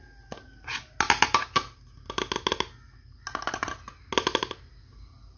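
Small plastic toy dishes handled and clattered together in four quick bursts of rapid clicking, each about half a second long, with a few single taps before and after.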